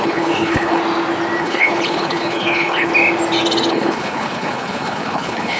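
Birds chirping faintly over quiet outdoor hush, with a low held tone that ends about four seconds in.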